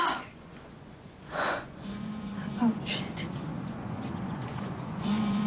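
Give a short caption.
Zipper of a handbag being opened and its contents rustled.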